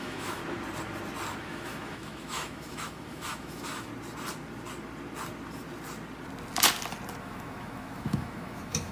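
Paring knife scoring through a peach's skin on a wooden cutting board: a run of faint, short scratching strokes. About six and a half seconds in comes one sharp click, then a few soft knocks near the end.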